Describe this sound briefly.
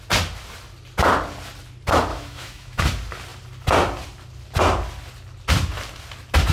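Bare feet stepping on and crunching foil-wrapped fortune cookies, one sharp crunch per step.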